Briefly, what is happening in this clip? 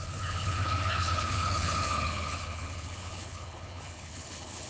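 Diesel-hauled passenger train passing close by.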